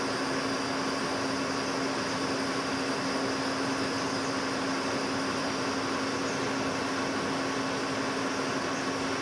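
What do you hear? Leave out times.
Metal lathe running steadily, its spindle turning a trailer jack screw being turned down to diameter: a constant machine hum with a steady low tone.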